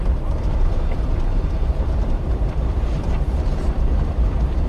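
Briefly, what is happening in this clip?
Suzuki Every kei van driving slowly along a dirt campsite track, heard from inside the cabin: a steady low engine and road rumble.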